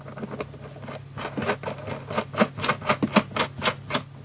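A quick, even run of small hard clicks, about four a second for some three seconds, from hands fitting a metal panel-mount push-button switch.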